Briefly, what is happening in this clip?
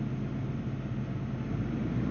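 Volvo EC210B excavator's diesel engine running, heard from inside the operator's cab. Its speed is raised in steps from about 900 rpm to about 1,800 rpm.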